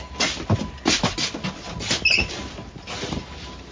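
Rustling and shuffling of shoes and clothing while changing footwear on a wooden floor, with several light knocks and a brief high squeak a little past two seconds in.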